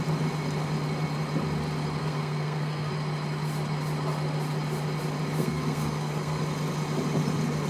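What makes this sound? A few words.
lathe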